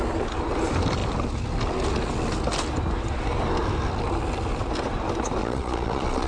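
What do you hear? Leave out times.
Wind buffeting the microphone while an electric mountain bike rides a dirt singletrack, with steady tyre noise and frequent short clicks and rattles from the bike going over bumps.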